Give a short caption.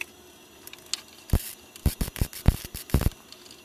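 MIG welder crackling in short bursts, stitch-welding sheet-metal repair into the windshield pillar of a 1954 Volkswagen oval-window Beetle.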